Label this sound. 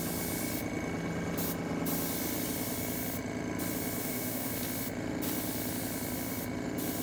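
airbrush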